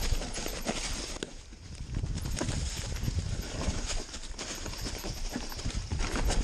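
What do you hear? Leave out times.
Mountain bike clattering and rattling at speed over a rough dirt trail, with irregular knocks as it hits bumps and roots over the rumble of tyres on dirt and leaves.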